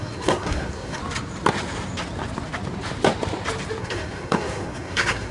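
Tennis ball struck back and forth in a doubles rally, about six sharp pops of racket on ball roughly every second or so, the loudest about half a second in and again after three seconds.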